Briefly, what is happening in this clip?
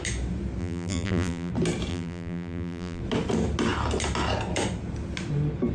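Kitchen scissors and a metal knife cutting a cheese pizza on a ceramic plate.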